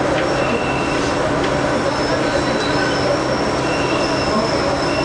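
Light rail car running along the track, heard from inside the car: a steady rumble and rush, with short, faint high-pitched whines coming and going.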